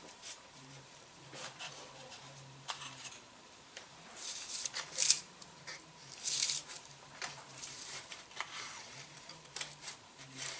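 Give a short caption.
Hands working on a balsa model airplane wing at the workbench: irregular light clicks, taps and rustles of wood and tools.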